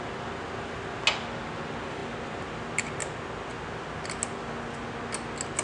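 Scattered light clicks and ticks of a small hand tool and fasteners being worked at the valve-cover bolts on a motorcycle's aluminium cylinder head, over a faint steady hum. The sharpest click comes about a second in.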